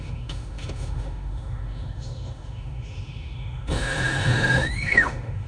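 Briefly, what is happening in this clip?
Daytona hydraulic floor jack letting a car's front end down through its release valve.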